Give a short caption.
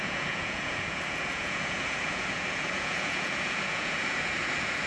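A Boeing 737-800's CFM56-7B turbofan engines at taxi power: a steady jet whine over a broad rush. The sound grows gradually louder as the airliner taxis closer.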